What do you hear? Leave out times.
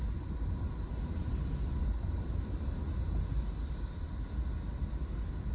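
A chorus of periodical cicadas, a steady high-pitched drone, under the low rumble of a car driving along a road.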